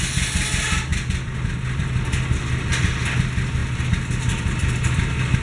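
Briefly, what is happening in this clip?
Antique engine running steadily with a fast, even firing beat, powering a belt-driven circular sawmill.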